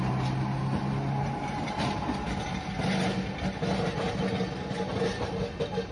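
A train running, with a steady engine or motor drone that shifts in pitch about one and a half seconds in, and rattling knocks over it. It grows quieter toward the end.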